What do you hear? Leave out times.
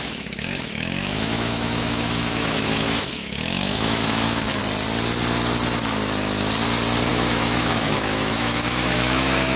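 Stihl FS 91 R string trimmer's small 4-MIX engine running and revving up and down as the nylon cutting line edges grass along a concrete sidewalk. The pitch rises and falls with the throttle, easing off briefly several times. This is a test cut of the freshly re-strung trimmer head.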